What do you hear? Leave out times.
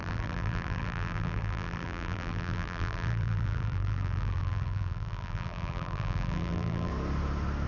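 A motorbike running while being ridden, with a steady low rumble of road and wind.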